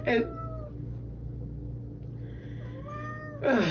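Domestic tabby cat meowing while being held, with faint drawn-out meows about half a second in and again near the end.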